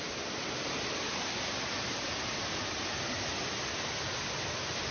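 Heavy rain pouring down in a steady, unbroken rush.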